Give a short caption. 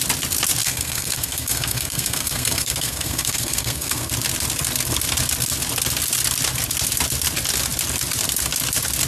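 Lump charcoal burning and crackling: a dense, irregular run of small clicks and pops over a low steady rumble.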